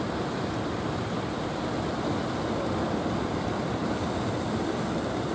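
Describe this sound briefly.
Steady, unbroken noise of ocean surf breaking at the beach, mixed with wind.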